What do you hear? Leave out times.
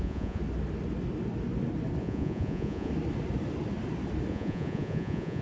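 Steady rumble of large rooftop HVAC units running, a dense low drone with faint steady tones in it.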